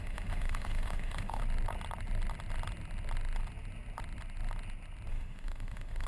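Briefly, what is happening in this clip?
Car driving on a rough dirt road, heard from inside the cabin: a steady low rumble of tyres and engine, with frequent irregular knocks and rattles as it runs over bumps and stones.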